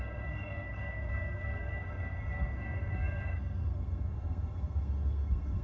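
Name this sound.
train horn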